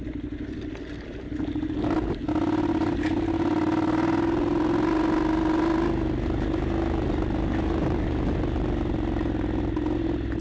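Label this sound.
motorcycle engine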